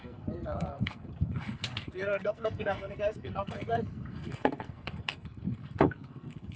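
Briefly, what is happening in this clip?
A man's voice in short phrases over a steady low rumble of wind and sea around a small outrigger fishing boat, with scattered light knocks on the boat.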